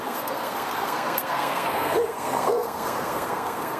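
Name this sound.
dog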